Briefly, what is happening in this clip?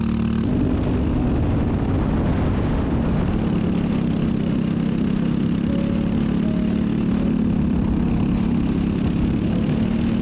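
Small four-stroke go-kart engine running at high revs, its pitch wavering a little up and down as the kart is driven.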